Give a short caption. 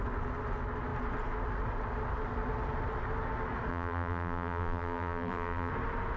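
A 48 V, 2500 W electric kick scooter being ridden at speed: steady rushing noise of wind and tyres on asphalt, with a faint motor whine that climbs slowly in pitch as the scooter gathers speed.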